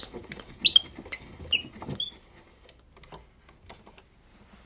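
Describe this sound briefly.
Tone arm and soundbox of a portable wind-up gramophone being handled, metal parts turning in their joints. A few light clicks come first.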